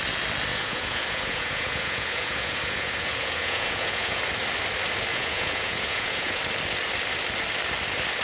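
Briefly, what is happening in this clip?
Bull BL800NM cordless brushless impact wrench hammering continuously at full power on a nut torqued to about 1080 N·m, well above its 800 N·m rating, as it tries to break the nut loose. It makes a steady, loud, rapid hammering with a high ringing tone over it.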